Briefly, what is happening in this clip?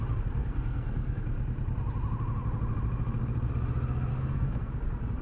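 Kawasaki Versys 650's parallel-twin engine running at low road speed.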